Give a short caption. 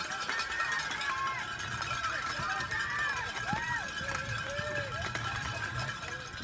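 Spectators' cowbells ringing rapidly and continuously, with scattered shouts from the crowd.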